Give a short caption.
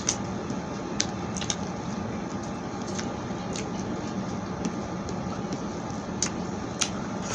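Close-miked eating sounds: a person chewing pork sisig and rice eaten by hand, with scattered sharp wet mouth clicks and smacks over a steady background hiss.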